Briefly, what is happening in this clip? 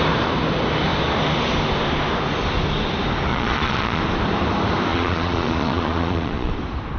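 Jet engines of a Boeing 737 airliner taxiing past at idle.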